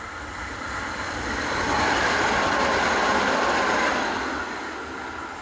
Soundscapes > Urban
A Tram driving by at high speed in Hervanta/Hallila, Tampere. Some car traffic or wind may be heard in the background. The sound was recorded using a Samsung Galaxy A25 phone